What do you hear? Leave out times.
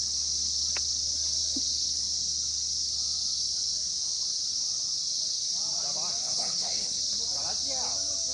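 A steady, high-pitched insect chorus, like crickets, runs unbroken throughout. Faint voices are heard talking in the background now and then.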